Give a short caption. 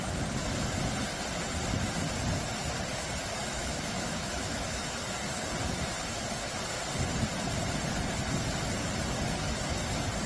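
Small, low waterfall spilling over rocks into a shallow stream: a steady rush of falling water, with a low rumble that swells and fades underneath.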